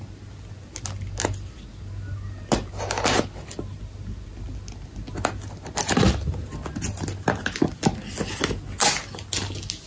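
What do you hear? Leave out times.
Plastic shrink wrap being cut and torn off a small cardboard product box, with crinkling and sharp clicks and taps as the box is handled and opened.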